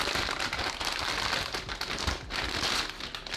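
Metallized anti-static bag crinkling and rustling as a motherboard is slid out of it by hand. The crackling is dense and irregular and eases off in the last second.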